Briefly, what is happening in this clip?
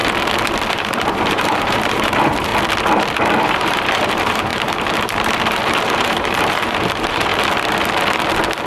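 Heavy rain pelting a car's roof and windshield, mixed with the engine's low hum and tyres hissing on the wet road, heard from inside the cabin as a steady, unbroken roar of noise.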